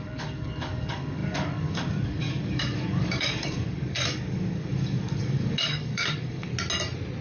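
Metal spoons clinking and scraping against plates and a plastic food tub at a meal, in irregular light clicks every half-second or so, over a steady low hum.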